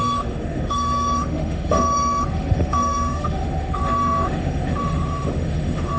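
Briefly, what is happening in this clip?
Boardwalk tram car's warning beeper.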